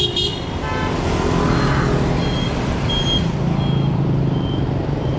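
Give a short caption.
City street traffic of motorbikes and cars, engines running steadily.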